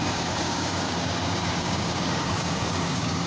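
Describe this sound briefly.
Yanmar combine harvester running steadily as it cuts rice: a continuous engine drone with the machine's threshing and cutting clatter, unchanged throughout.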